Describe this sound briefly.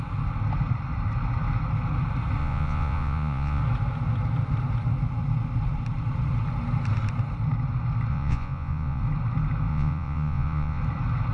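Steady wind rush buffeting a bike-mounted camera's microphone during a fast road-bike descent, mixed with rolling road noise.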